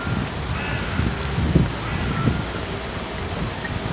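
Outdoor street sound: a low, steady traffic rumble with irregular soft footsteps, and a few short bird calls, crow-like, scattered through it.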